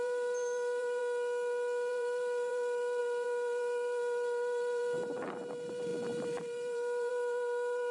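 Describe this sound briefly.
Small electric motor running with a steady high-pitched whine.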